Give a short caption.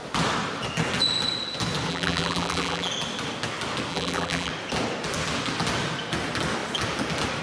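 Several basketballs being dribbled on a hardwood court, an irregular overlapping patter of bounces, with a few short high squeaks of sneakers on the floor.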